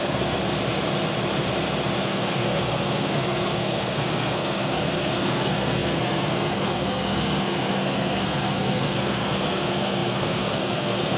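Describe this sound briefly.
Yak-54's nine-cylinder radial engine and propeller running at full power as the plane passes close by, the pitch falling as it goes.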